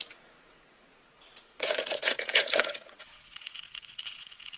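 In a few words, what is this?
brush scrubbing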